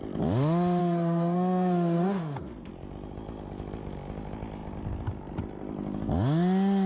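Chainsaw revved to full throttle twice, each run lasting about two seconds, with the saw idling in between, while limbs are cut. The pitch jumps up briefly at the end of each run before the throttle drops off.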